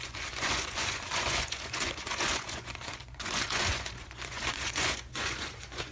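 Plastic packaging around a newly unboxed doll table crinkling and rustling as it is handled, in irregular bursts, with louder crackles about a second in, near four seconds in and about five seconds in.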